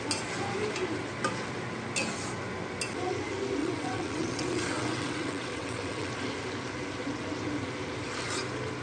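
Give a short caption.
A spatula stirring and scraping chicken pieces through thick masala in a metal kadai, with the steady sizzle of the chicken frying in the spices.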